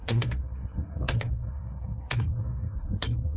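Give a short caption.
ASP telescopic baton striking two pine sticks laid over a concrete block.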